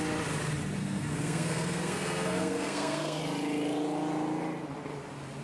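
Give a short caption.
Exhaust of a 1955 Chevrolet hot rod pulling away and accelerating, its engine note climbing in steps as it goes up through the gears.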